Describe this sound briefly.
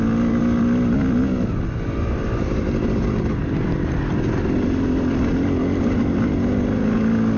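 Dirt bike engine being ridden over rough single track, its pitch rising and falling as the throttle is opened and closed, over a constant rumble.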